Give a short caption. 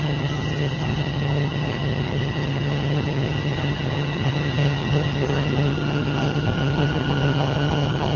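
Bombardier Toronto Rocket subway train moving along the platform: a low rumble of wheels and running gear grows gradually louder.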